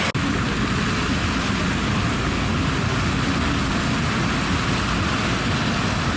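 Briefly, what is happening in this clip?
Outdoor city ambience with traffic noise, a steady wash of sound that changes abruptly several times.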